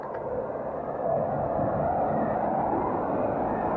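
Street ambience with a car driving past, its engine and tyre noise swelling about a second in and holding steady.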